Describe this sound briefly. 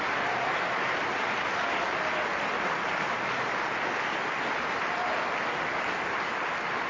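Opera house audience applauding steadily, with a few scattered voices calling out, slowly tapering off.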